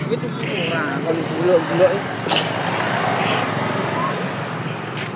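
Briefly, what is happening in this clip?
Busy street ambience: motorbike engines running steadily, with crowd chatter and voices over them.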